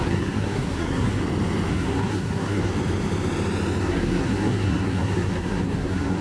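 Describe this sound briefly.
Shantui crawler bulldozer's diesel engine running steadily under load while pushing sand.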